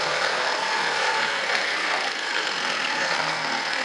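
Jigsaw running steadily, cutting through a sheet.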